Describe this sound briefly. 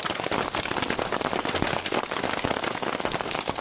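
Heavy hail pelting down, a dense, unbroken clatter of countless small hailstones striking the ground, rocks and heath.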